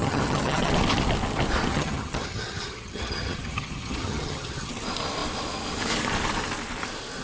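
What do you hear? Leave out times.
Mountain bike riding a dirt trail.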